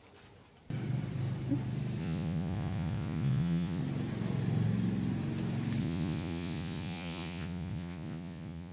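An engine running steadily, cutting in suddenly about half a second in and easing a little near the end, with one sharp click about seven seconds in.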